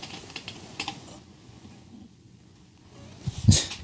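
Soft clicking and rustling of handling and body movement as a bar of soap is picked up off the floor. There is a sharper click about a second in, and a short, louder burst of noise near the end.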